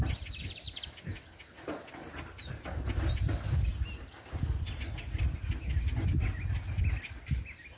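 Countryside ambience: a short, high, even-pitched chirp repeats every second or so, over uneven low rumbling.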